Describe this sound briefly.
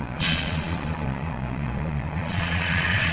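Diesel switcher locomotive running with a steady low rumble.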